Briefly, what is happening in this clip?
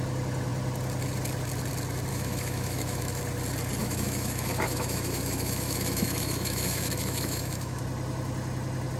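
Kubota tractor's diesel engine running steadily as the power source for pulling heavy copper cable through a stripping jig.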